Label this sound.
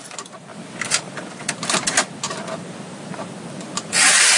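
knitting machine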